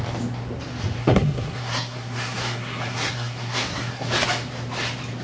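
Scattered knocks, bumps and clatter of people moving things about, over a steady low electrical hum.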